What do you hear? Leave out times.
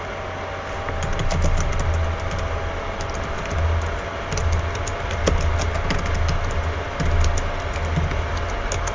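Typing on a computer keyboard.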